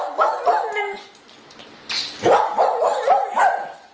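A dog barking and yipping in quick runs, in two bouts: one right at the start and another from about two and a half seconds in, cut off abruptly near the end.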